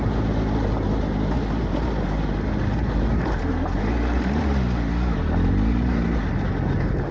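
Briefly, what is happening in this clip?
Triumph Tiger adventure motorcycle's three-cylinder engine running under throttle up a steep rocky track, held on the gas to keep moving.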